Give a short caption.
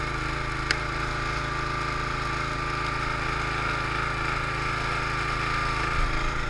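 Small gasoline engine of a 25-ton hydraulic log splitter running steadily, its note wavering as the hydraulic pump takes load.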